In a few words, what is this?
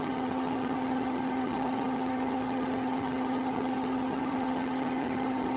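motor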